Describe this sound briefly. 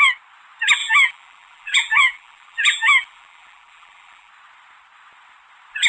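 Jerdon's courser calling.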